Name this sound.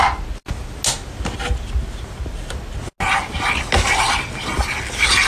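wax warmer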